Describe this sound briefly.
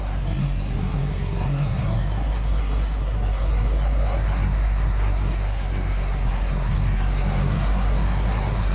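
Heavy diesel engine of a bulldozer or dump truck running steadily at a fairly even speed.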